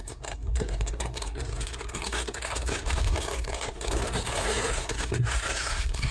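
A cardboard trading-card hanger box being handled and opened by hand: a rapid, irregular crackle of clicks and rustling, loudest over the middle seconds.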